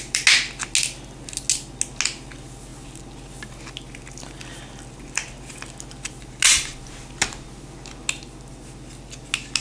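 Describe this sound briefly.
Crab leg shells cracked and snapped apart by hand close to the microphone.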